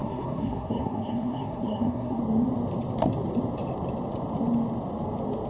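Raccoon climbing a wooden bird-feeder post: one sharp click about three seconds in, then a few lighter clicks and taps, over a steady low background noise.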